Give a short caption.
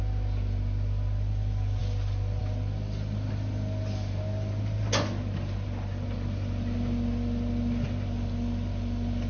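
Excavator's diesel engine running steadily.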